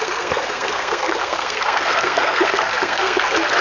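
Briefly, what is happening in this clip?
Shallow stream running over rocks, a steady rush of water.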